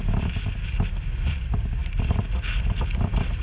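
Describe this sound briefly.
Hurricane-force wind buffeting the microphone: a loud, continuous rumble with a rushing hiss and crackling gusts.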